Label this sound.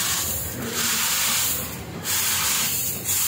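sesame seeds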